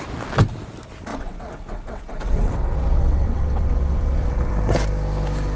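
Car engine started about two seconds in, then idling steadily, heard from inside the cabin. Two short clicks or knocks come just before.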